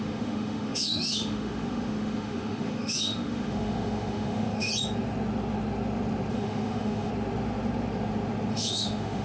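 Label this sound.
squeaks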